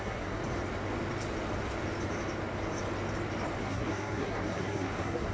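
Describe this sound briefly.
Loud, steady rumbling noise with a constant low hum beneath it, unchanging throughout, with no speech.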